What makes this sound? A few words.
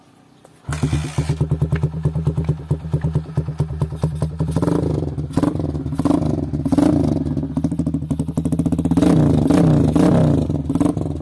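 motorcycle engine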